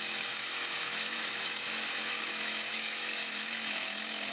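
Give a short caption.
Camaro-bodied 4x4 mega truck's engine running hard at high, nearly steady revs as it ploughs through a mud pit.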